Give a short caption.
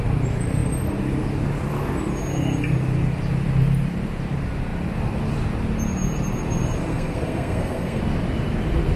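Road traffic: motor vehicle engines running and passing, a steady low engine hum that swells and fades as vehicles go by.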